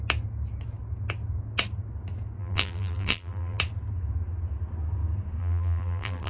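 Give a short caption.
Small hammerstone tapping along the edge of a hornstone biface during flintknapping.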